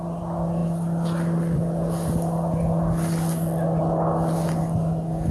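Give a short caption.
Distant aircraft engine drone: a steady low hum.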